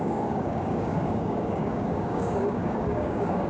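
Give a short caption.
Steady running noise heard from inside a moving vehicle: an even rumble and hiss with no breaks.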